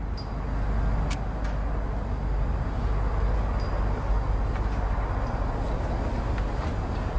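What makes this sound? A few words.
diesel engine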